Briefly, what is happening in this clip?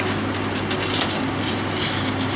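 A stiff paper cutout being handled and folded by hand. The paper rustles and creases in scattered sharp crinkles and ticks over a steady low hum.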